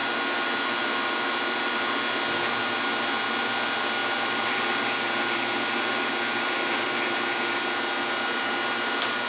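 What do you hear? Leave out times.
Metal lathe running steadily, its motor and headstock giving a constant hum and whine.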